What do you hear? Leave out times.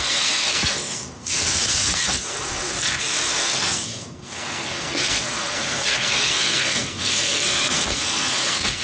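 CNC fiber laser cutting sheet metal: a steady hiss of assist gas jetting from the cutting nozzle.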